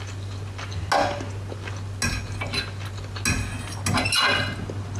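A metal fork clinking and scraping against a baking dish as food is picked from it. There are about five sharp clinks, the loudest about a second in and about four seconds in.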